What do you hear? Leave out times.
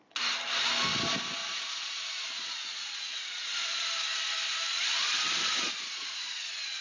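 Corded drill driving a bimetal hole saw through the stainless steel wall of a brewing kettle, cutting a 1-1/4-inch element hole. The cut is a harsh screeching grind with squealing tones that wander up and down.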